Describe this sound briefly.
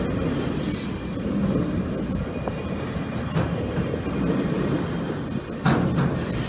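Empty railroad flat cars of a long freight train rolling past at close range: a steady rumble and clatter of steel wheels on the rails.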